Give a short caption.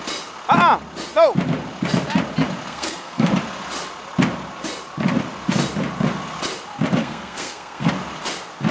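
A marching band's drumline keeping a steady walking cadence.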